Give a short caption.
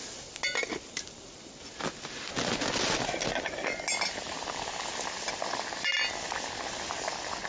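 Campfire pot of water with cut potatoes coming to the boil, hissing and sizzling steadily.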